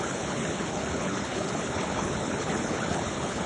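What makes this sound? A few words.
running water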